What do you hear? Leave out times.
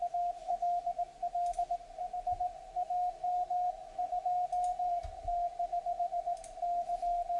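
Morse code (CW) signal on the 40-metre amateur band, heard through a software-defined radio receiver: a single mid-pitched tone keyed on and off in quick dots and dashes throughout.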